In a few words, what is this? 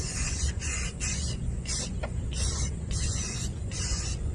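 spray paint can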